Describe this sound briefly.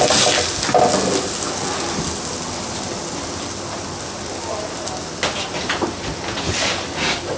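Burgers sizzling in a frying pan, with a spatula now and then scraping and knocking against the pan.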